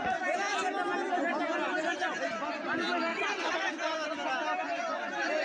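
A crowd of many people talking over one another, a steady jumble of overlapping voices.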